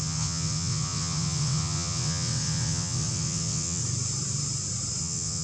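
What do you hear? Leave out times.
A steady, high-pitched chorus of insects, such as crickets or cicadas, drones without a break.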